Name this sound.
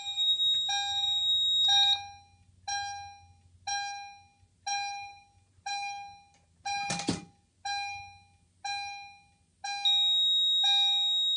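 fire alarm chime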